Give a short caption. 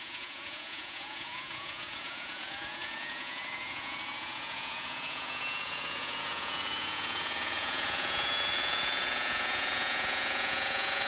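A 1943 Mark 13 aerial torpedo's turbine motor running.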